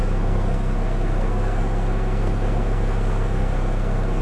Sound effects > Vehicles
Porsche Cayenne Idling
Recorded from the exhaust from the car, mixed with the recording from the engine.